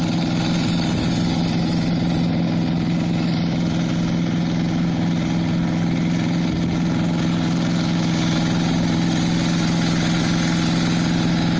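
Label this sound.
hand tractor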